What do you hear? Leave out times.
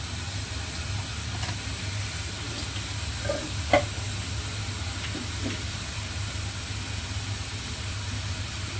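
Sugar syrup in a saucepan coming up to the boil over a gas flame, bubbling and sizzling.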